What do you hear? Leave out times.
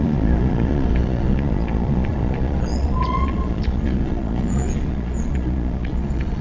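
Birds chirping in short, high calls, with some sharp clicks, over a low steady rumble.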